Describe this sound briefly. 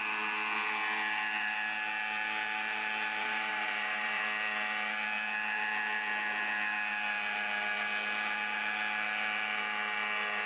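Scale RC helicopter's O.S. MAX-46FX-H two-stroke glow engine running at flying power with its rotors, a steady high-pitched whine whose pitch shifts a little now and then.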